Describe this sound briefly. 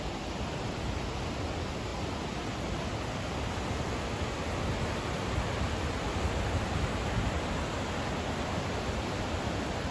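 Water rushing and tumbling over sandstone boulders in a steady, even rush. This is spillway overflow from a full reservoir, running as seasonal falls and rapids.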